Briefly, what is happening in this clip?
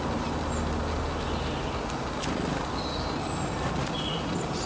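Garden ambience with small songbirds calling.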